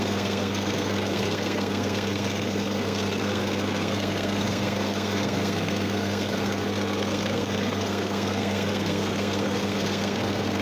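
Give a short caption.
Electric motor of a floor-level wood lathe running with a steady hum, while a hand chisel cuts a spinning wooden spindle.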